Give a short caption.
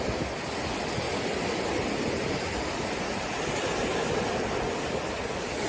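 Waves breaking on the shore in a steady wash, with wind buffeting the microphone.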